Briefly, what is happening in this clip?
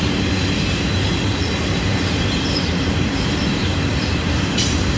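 Freight train of autorack cars rolling past on the rails: a steady rumble of steel wheels and cars.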